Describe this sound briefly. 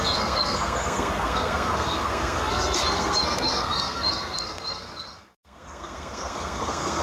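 European goldfinches twittering: repeated short runs of quick, high chirping notes over a steady background hum.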